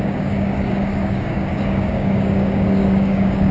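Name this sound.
wind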